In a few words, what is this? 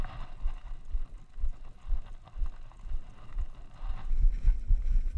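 handsaw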